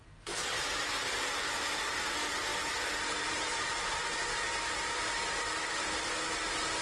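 Sunhouse countertop blender switched on about half a second in, then running steadily at speed, grinding fruit, almonds and walnuts with water into a smoothie.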